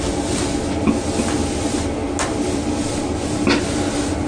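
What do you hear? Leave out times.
A woven rag rug being pulled by a cat's paws across a tile floor and under a door: scattered soft scrapes, rustles and knocks.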